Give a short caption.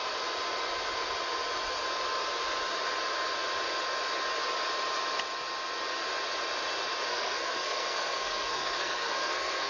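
Handheld hair dryer switched on and running steadily, blowing into the air pipe of a charcoal forge to clear ash out of the tube, with a steady whine over the rush of air.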